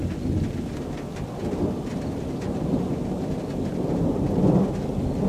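Rolling thunder rumbling low and long, swelling to its loudest about four and a half seconds in.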